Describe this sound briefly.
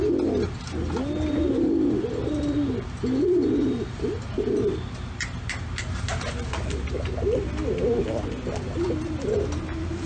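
Male pouter pigeon cooing over and over.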